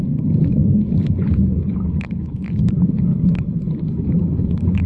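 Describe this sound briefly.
Muffled underwater noise picked up through a Samsung Galaxy S7 Edge's microphone while submerged in seawater: a steady low rumble of moving water with scattered clicks and crackles throughout.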